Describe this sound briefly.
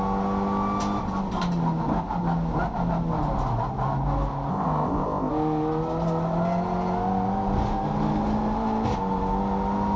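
Turbocharged Volkswagen Polo race car's engine at racing pace, heard from inside the stripped cabin.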